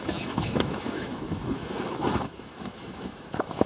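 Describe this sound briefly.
Handling noise from a camera held against a nylon jacket.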